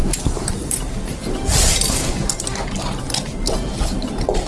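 Wooden spatula stirring chunks of young jackfruit in simmering thin coconut milk in a steel wok, with repeated scrapes and light knocks against the metal and a longer scrape about one and a half seconds in.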